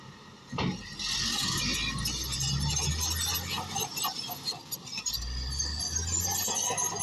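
Komatsu crawler bulldozer at work pushing soil: a low engine rumble under irregular metallic clinking and rattling from its steel tracks. A sharp knock comes about a second in.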